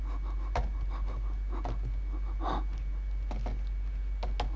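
A few breathy pants or huffs from a voice, spaced a second or so apart. Sharp clicks from a laptop keyboard come about half a second in and twice near the end. A steady low electrical hum runs underneath.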